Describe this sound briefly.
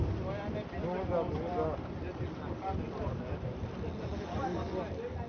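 A sport-fishing boat's engine running at idle.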